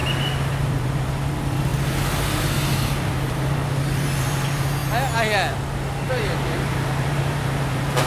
Yonghe, New Taipei City - Road construction